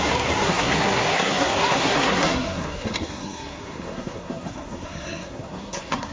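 A passenger train passing close at speed, a loud rush of wheels on the rails with a falling whine. About two and a half seconds in, the sound cuts to a quieter, steady rumble of the train heard from inside a carriage, with a few light clicks.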